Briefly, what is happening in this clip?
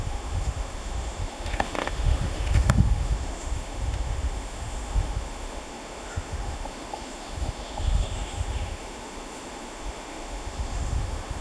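Outdoor ambience without speech.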